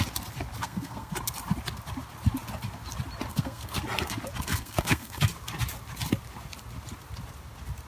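Hoofbeats of horses trotting on a soft sand arena: a run of irregular dull knocks.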